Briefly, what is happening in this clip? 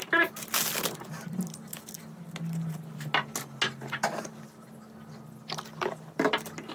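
Small glass bottles and their metal screw caps being handled, with faint clicks and light taps, and a plastic bag crinkling.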